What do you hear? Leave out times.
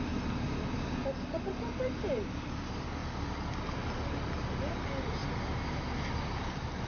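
Steady low rumble and engine hum heard from inside a moving road vehicle, with traffic noise around it and indistinct voices now and then.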